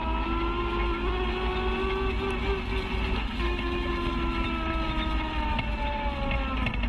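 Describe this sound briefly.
Side-by-side UTV engine running under load along a muddy trail, heard from on board over a steady low rumble.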